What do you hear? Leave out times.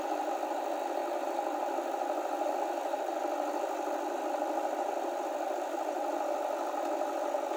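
A vehicle engine running steadily.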